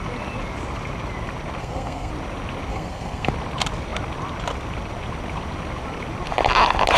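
Steady outdoor background hiss with a few faint clicks. From about six and a half seconds in, loud close-up knocking and rustling as the camera is handled and moved.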